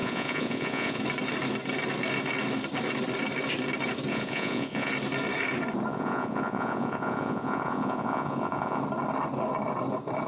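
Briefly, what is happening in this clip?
Box-pasting machine running, its steel rollers turning with a loud, steady mechanical drone.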